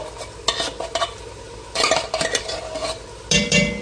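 Metal spoon scraping tomato sauce out of a tin can, with a few sharp scrapes and taps against the metal at irregular intervals, bunched about two seconds in and near the end.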